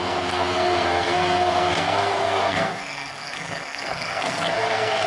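Hand-held immersion (stick) blender running in a plastic beaker, puréeing basil leaves and olive oil into pesto: a steady motor whine over the churning of the mix, with a couple of clicks. It eases off a little about two and a half seconds in, then picks back up.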